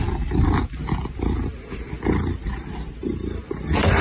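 Maine Coon cat purring faintly in low, repeated pulses. A sharp knock comes near the end.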